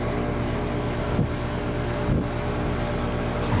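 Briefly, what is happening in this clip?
20-year-old Bryant air-conditioning condenser running: compressor hum and the outdoor fan blowing steadily.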